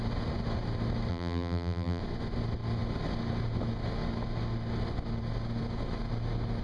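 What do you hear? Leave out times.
Ski boat's engine running steadily under tow, mixed with wind on the microphone and rushing wake water.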